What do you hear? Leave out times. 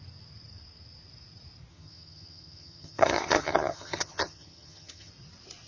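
Insects chirring steadily in a high, even buzz with short breaks.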